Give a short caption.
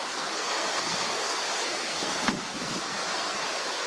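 Steady rushing wind noise.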